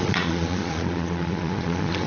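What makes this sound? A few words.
machine hum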